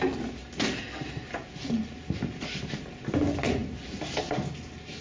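Scattered knocks and rubs of a plastic folder and school desks and chairs being handled, in a small, echoing room.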